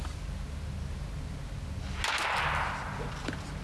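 A baseball bat hitting a soft-tossed ball once, about two seconds in: a sharp crack with a short ringing tail, over a steady low hum.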